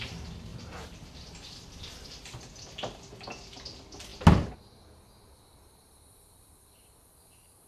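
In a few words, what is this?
kitchen handling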